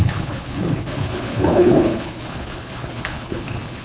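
Handheld microphone being passed from one panelist to another, giving a few muffled handling bumps and rustles.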